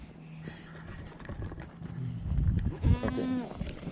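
A goat bleating once, a wavering call about three seconds in. Just before it there is a low rumble of wind or handling on the microphone.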